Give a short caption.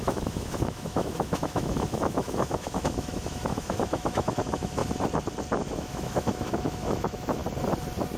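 Wind buffeting the microphone in irregular gusts, over the steady running of a boat engine on open water.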